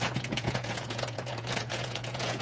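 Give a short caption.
Rapid, irregular small clicks and taps from hands working with small hard objects out of frame, over a steady low electrical hum.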